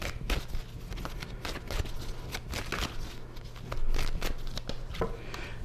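Tarot cards being shuffled by hand: a run of irregular sharp card clicks and slaps.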